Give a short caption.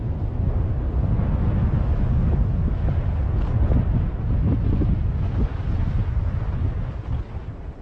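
Wind rushing over the camera microphone of a downhill skier, with the skis running on groomed snow.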